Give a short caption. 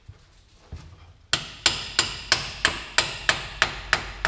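Hammer blows on metal at the differential's drain plug.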